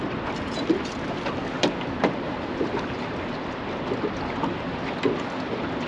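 Choppy river water slapping and washing against the hull of a small fishing boat, with scattered short knocks and taps.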